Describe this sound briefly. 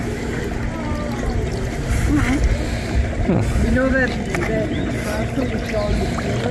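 Water flowing steadily along a wooden gem-mining sluice trough, with children's voices murmuring quietly over it a few times.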